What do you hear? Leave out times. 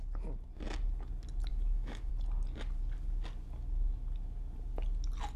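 Sea grapes (umibudo seaweed) bitten and chewed close to the microphone.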